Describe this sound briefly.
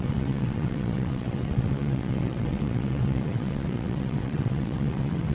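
Steady cabin drone inside an Airbus A321-100 descending on approach: engine and airflow noise heard from a seat beside the engine. It is a low, even hum with a faint steady tone above it.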